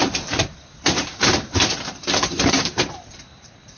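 Clothes rustling and bamboo clothes hangers knocking as garments are shaken out and hung on a bamboo pole, in irregular bursts that stop about three seconds in.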